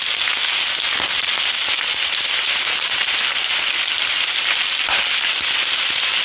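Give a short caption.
An egg frying in a hot pan: a steady sizzle with frequent small pops and crackles.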